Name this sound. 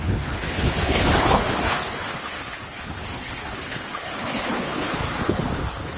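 sea waves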